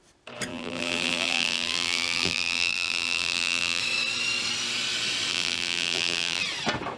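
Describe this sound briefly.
Handheld electric drill turning a worm-gear crank to lower a roll-down insulated curtain.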